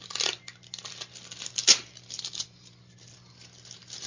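Packaging being torn open and rustled by hand: a few short tearing, crinkling rasps, the sharpest about two seconds in, then quieter handling.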